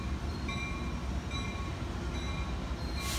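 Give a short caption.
Trinity Railway Express bilevel commuter train pulling into a platform: a low rumble of wheels on rail that grows steadily louder as it arrives.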